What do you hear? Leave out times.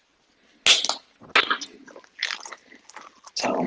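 A spoon knocks and scrapes against a stainless steel mixing bowl, with wet squelching, as a thick tomato fritter batter is stirred.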